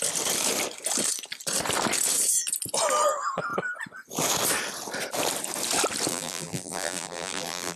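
Thin ice and sticks crunching and cracking in irregular bursts as a trapper in waders steps and works in a broken hole in the ice.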